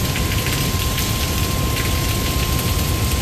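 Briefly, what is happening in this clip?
Outdoor swimming-pool ambience: a steady rushing noise, heaviest in the low end, with a light scattered patter of drops and a faint steady high hum.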